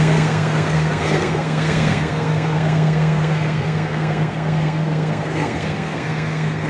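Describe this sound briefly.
Motorboat engines running with a steady hum over the rushing wash of their wakes breaking on the water.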